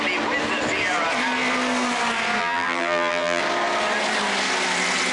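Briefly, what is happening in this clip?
Racing touring cars' engines running hard as a stream of cars laps past, the pitch stepping up and down with gear changes and falling away as each car goes by.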